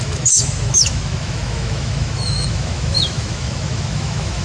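Two short, high-pitched animal squeaks with falling pitch, about half a second apart, then two faint short chirps, over a steady low hum.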